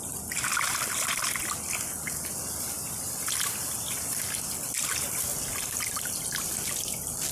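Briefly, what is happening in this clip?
Water trickling and dripping from a mesh keepnet as it is lifted out of the water.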